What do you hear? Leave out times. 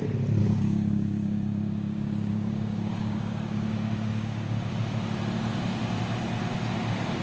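Diesel truck engines and road traffic running.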